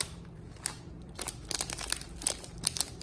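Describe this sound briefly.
Printed packaging of a Lifebuoy soap bar crinkling and tearing as it is opened by hand.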